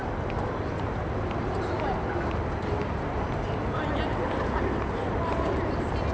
SERGELS TORG, Stockholm, Sweden - Everyday city sounds
People walking on Sergels Square. Elementary school class passes by.
Recorded with Zoom H2n, 2CH setting, deadcat, handheld.
21 February